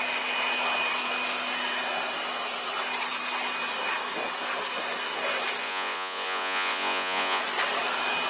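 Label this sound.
air blower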